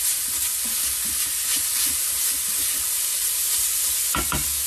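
Browned ground meat sizzling in an Instant Pot on sauté mode while a spoon stirs and scrapes through it, with small scattered knocks. Two loud, sharp knocks come close together about four seconds in.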